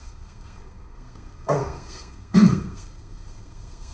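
A man clearing his throat twice, a little under a second apart, each short sound falling in pitch; the second is the louder.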